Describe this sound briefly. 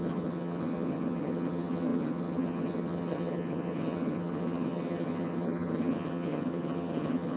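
Handheld gas torch burning steadily, a continuous deep rush of flame as it heats a steel hook-knife blade for bending.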